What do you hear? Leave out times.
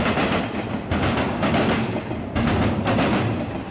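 Norfolk Southern intermodal freight train rolling past close by: wheels of the trailer flatcars and double-stack container cars rumbling and clacking rapidly over the rail joints.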